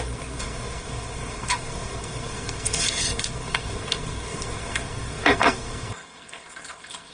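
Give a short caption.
Laboratory glassware of a Soxhlet extractor being handled.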